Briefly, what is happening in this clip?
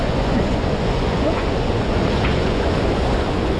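Steady rumbling rush of wind buffeting the microphone.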